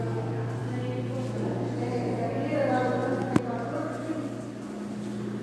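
Indistinct voices talking over a steady low hum, with one sharp click about three and a half seconds in.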